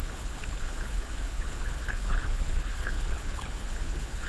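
Low, steady rumble of a stopped boat's motor with water against the hull, and a few faint clicks as the tow rope is handled.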